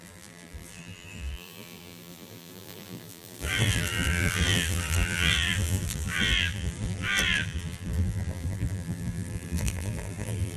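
A crow cawing four times in quick succession, starting about three seconds in, over a steady low rumbling background.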